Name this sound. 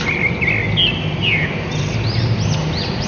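bird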